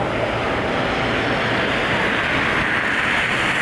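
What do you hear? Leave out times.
A vehicle driving past on a snow-covered street.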